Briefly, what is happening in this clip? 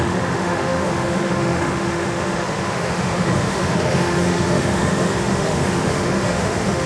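Twin-tower cement mixing plant running while loading lorries.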